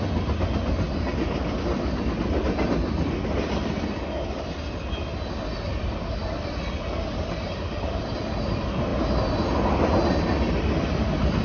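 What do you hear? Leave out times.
Empty freight cars, open-top hoppers and gondolas, passing at about 50 mph: their steel wheels run on the rails in a steady rumble that swells several times as the cars go by.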